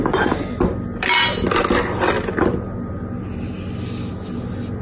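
A few clinks and knocks of cutlery and dishes in the first three seconds, the loudest about a second in. Then a faint soft hiss as salt is sprinkled by hand into a bowl of oily marinade.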